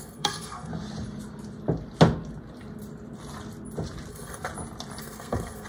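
A few scattered light clinks and knocks with gaps between them, the loudest about two seconds in.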